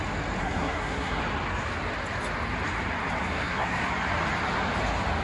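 Steady city street traffic noise: a continuous low hum and hiss of passing road vehicles.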